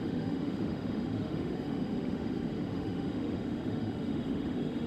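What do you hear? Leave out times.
Steady cabin noise of a jet airliner descending on final approach: an even rush of engine and airflow, with faint high whining tones that drift slightly in pitch.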